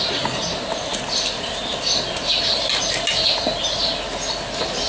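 A few light, sharp knocks and scrapes of a steel cleaver against a wooden chopping block as chopped garlic is worked and gathered up. The knocks are separate and irregular, not a steady chopping rhythm.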